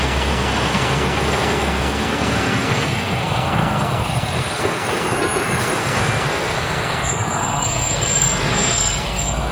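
A diesel tour coach's engine running as it pulls away through an intersection, over steady city traffic noise. A thin high whistle comes in about seven and a half seconds in, as another large vehicle passes close by.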